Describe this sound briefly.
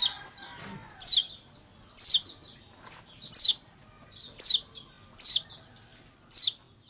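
Kecial (white-eye) calling: rapid, high-pitched notes that sweep sharply downward, often in quick pairs or threes, repeated over and over.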